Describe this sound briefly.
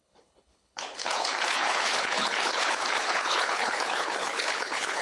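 Brief hush.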